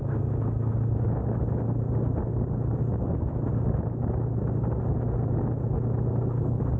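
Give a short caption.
Kawasaki Ninja 250R's parallel-twin engine running under way.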